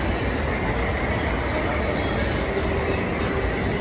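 Steady mechanical rumble and hiss of machinery running, with faint short tones now and then.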